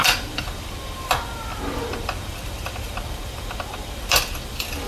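A few sharp, irregular clicks of small metal jewelry parts: a necklace chain and jump ring being handled with pliers to join the chain to the pendants.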